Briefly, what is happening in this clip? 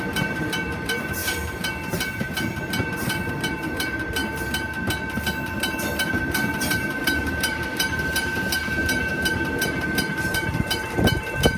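Level-crossing teardrop bell of the McKenzie & Holland type ringing with rapid, even strikes, over the rumble of a passing electric metro train.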